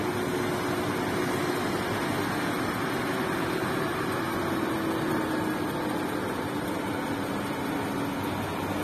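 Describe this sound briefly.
Doosan DX340LCA crawler excavator's diesel engine running steadily under hydraulic load as it digs and swings.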